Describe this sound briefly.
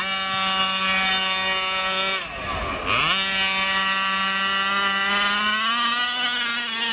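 Losi 5ive-T's small two-stroke petrol engine running hard at high revs, a high buzzing note. Its pitch dips and climbs back up several times as the truck is driven around.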